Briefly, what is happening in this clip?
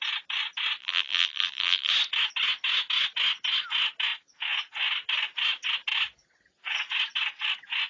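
Bulbul distress calls used as a trapping lure.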